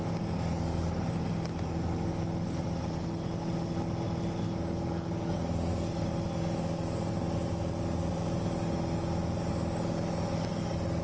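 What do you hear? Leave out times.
Cabin drone of a Mooney single-engine piston plane in cruise flight, with the engine and propeller running at a steady, unchanging pitch.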